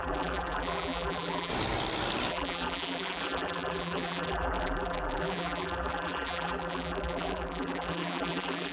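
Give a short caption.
Storm-driven surf breaking and washing over rocks and a seawall: a continuous rush of water that swells and eases, with wind.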